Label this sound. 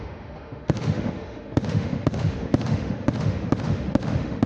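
fireworks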